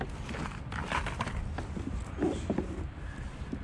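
Irregular knocks, clicks and clunks of gear being handled against a plastic kayak's deck, with a sharp, louder knock near the end.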